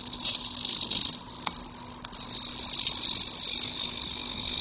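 Micro servo motors of a pan-tilt camera cradle whining as they step the cradle slowly under joystick control: a short high whine about half a second in, a single click, then a steady high whine from about halfway on.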